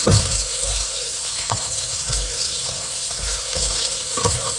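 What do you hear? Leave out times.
Long metal spoon stirring and scraping wet salad ingredients in a clay mortar, with scattered clinks of the spoon against the pot.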